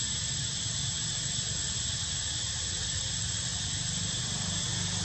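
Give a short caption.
Steady high-pitched drone of insects.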